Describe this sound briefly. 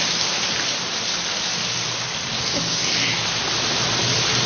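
Heavy rain falling steadily on a wet concrete courtyard with standing water, a dense even hiss of drops on the surface.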